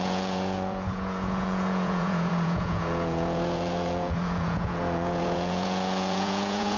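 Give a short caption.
1996 Toyota Celica GT-Four's turbocharged 2.0-litre four-cylinder pulling hard through the gears, heard from outside the car with road noise: the engine note climbs several times, breaking briefly at each gear change.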